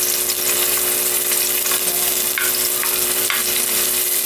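Chopped onion sautéing in a nonstick frying pan with a steady sizzle, stirred with a plastic spatula; a few sharp clicks come in the second half as the spatula knocks the pan.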